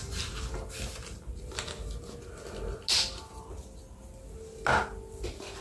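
Two sharp clicks about two seconds apart, then a short scrape as a plastic highlighter pen is stood upright on a glass tabletop.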